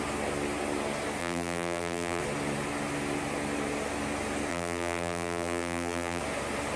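Steady mechanical hum of a running motor, several even tones over a soft whir, with no change in pitch or level.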